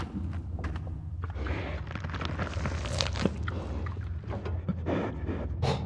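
Crunching and scraping of something moving over rock and gravel, a string of short gritty clicks that thickens about two to three seconds in, over a steady low rumble.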